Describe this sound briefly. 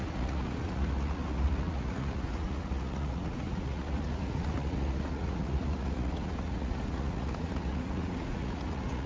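Steady heavy rain falling on the street.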